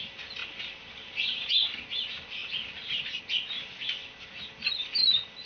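Many short, high-pitched chirps and squeaks from a small animal, with a quick run of chirps near the end. A faint steady hum sits underneath.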